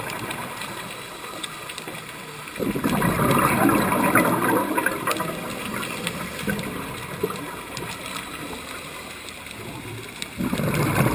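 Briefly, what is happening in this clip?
Scuba diver's regulator.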